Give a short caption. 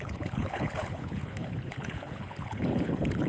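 Shallow water sloshing and lapping as a hand moves in it over stones, with gusts of wind buffeting the microphone.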